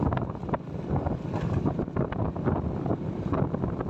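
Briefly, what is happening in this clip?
Wind buffeting the microphone of a moving motorcycle in irregular gusts, over the steady running of the bike's engine and road noise.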